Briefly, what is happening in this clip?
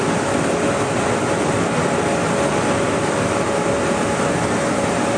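Air-O-Fan berm blower, a large fan driven off the tractor's power take-off, running together with the tractor engine: a loud, unbroken rush of air with a constant tone running through it.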